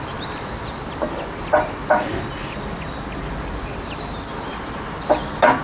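Wooden spoon stirring a cream sauce in an enamelled frying pan, with a few short knocks and scrapes against the pan: two about one and a half seconds in and a cluster near the end.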